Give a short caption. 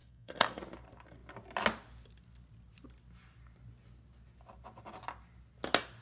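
Craft knife scratching through sticker paper and the paper sheet being handled on a tabletop, with three sharp clicks of small metal things knocking on the table.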